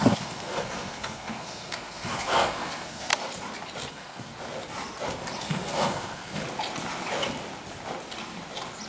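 Hooves of a Dutch Warmblood (KWPN) gelding striking the sand footing of an indoor riding arena as it trots under saddle, a run of soft hoofbeats with a few louder ones.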